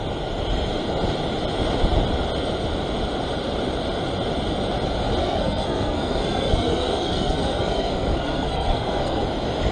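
Rough surf surging and washing over a rock ledge, a steady rushing noise, with wind buffeting the microphone.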